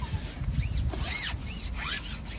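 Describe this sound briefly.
Spinning reel being wound, winding in the line of a groundbait cup: a rasping whir with repeated short, high, rising-and-falling chirps over a low rumble.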